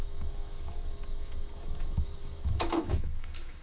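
Small electric motor turning records in an ultrasonic cleaning bath, running with a steady thin hum. The hum stops about three seconds in, as the motor's power is cut, and a click follows at that point.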